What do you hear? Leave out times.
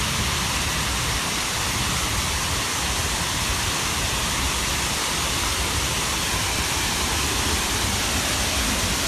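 Steady rushing of the Shiraito Falls, a broad curtain of many thin waterfalls spilling down a rock cliff into a shallow, rocky stream.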